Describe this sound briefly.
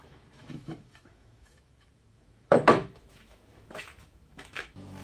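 Wooden knocks and clatter from a MDF board and tools being handled on a workbench.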